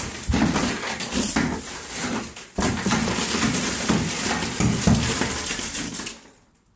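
A claw hammer striking a large pane of glass over and over, each blow crunching the crazed glass and sending small fragments clattering and tinkling down. The blows stop about six and a half seconds in.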